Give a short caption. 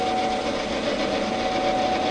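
Bandsaw running with a steady motor hum.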